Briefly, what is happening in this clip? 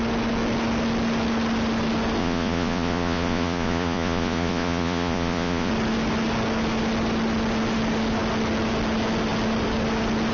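Electric motor and propeller of a Multiplex Cularis model glider running steadily at one constant pitch, heard loud and close from a camera mounted on the aircraft. A dense rush of wind over the microphone runs under the drone.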